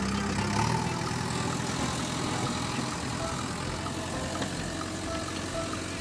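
A motor-vehicle engine running steadily at an even, unchanging level, heard alongside a toy backhoe loader driving over the ground.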